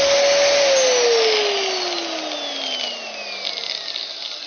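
Electric angle grinder with a cutting disc spinning free at full speed with a steady whine, then switched off about a second in, its pitch falling and fading as the disc spins down.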